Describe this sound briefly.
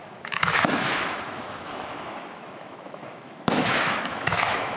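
Aerial firework shells bursting close overhead.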